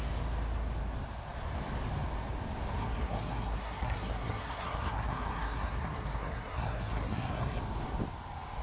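MAN TGX 470 truck heard from inside the cab at motorway speed: steady drone of its straight-six diesel engine mixed with tyre and wind noise. A couple of brief knocks come near the end.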